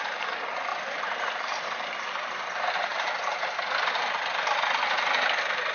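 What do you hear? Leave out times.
City street ambience.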